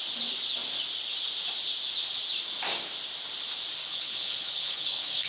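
A great many day-old chicks peeping constantly in a dense, high-pitched chorus. A single knock sounds about two and a half seconds in, and a short sharp click near the end.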